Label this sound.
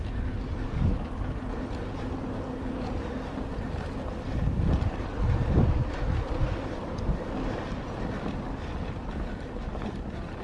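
wind noise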